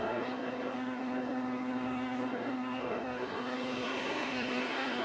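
ÖBB electric locomotive hauling a train of car-carrier wagons along the platform, running with a steady hum and a low held tone. From about halfway, several high whining tones set in and fall in pitch together.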